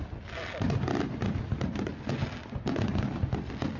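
Fireworks going off in a dense, continuous barrage: many sharp bangs and crackles from aerial shells and firecrackers in quick succession, over a heavy low rumble.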